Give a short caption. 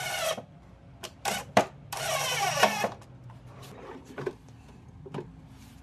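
A wooden drawer rolling open and shut on three-stage ball-bearing drawer slides.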